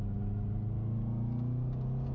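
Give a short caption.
2006 Subaru WRX's turbocharged four-cylinder engine under hard driving, its revs climbing and falling again and again with gear changes and corners.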